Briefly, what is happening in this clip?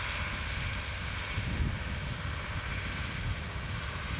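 Ford TW-35 tractor's six-cylinder turbocharged diesel engine running steadily under load as it pulls a cultivator through ploughed soil.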